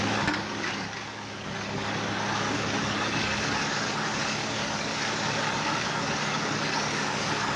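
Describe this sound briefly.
Tümosan 5275 tractor's engine running steadily under load, with a Türkay drum mower spinning as it cuts triticale.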